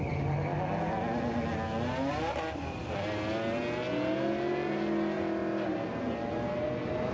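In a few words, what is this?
race car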